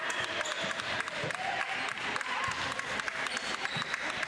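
Spectators clapping, with crowd chatter; the claps come as many scattered sharp clicks.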